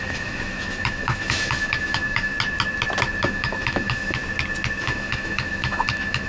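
Pink plastic spoon clicking against the side of a glass bowl as it stirs a watery gel and borax mixture: a quick, even run of light clicks, about five a second, starting about a second in.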